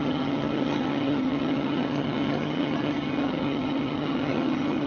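Jet airliner cabin noise during the climb after takeoff: the engines and airflow make a steady rushing noise with a constant low hum running under it.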